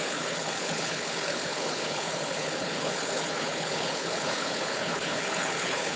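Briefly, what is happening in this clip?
Embraer 120 Brasilia's twin Pratt & Whitney Canada PW118 turboprop engines running at taxi power as the aircraft taxis past. Loud and steady propeller and turbine noise with a thin high whine.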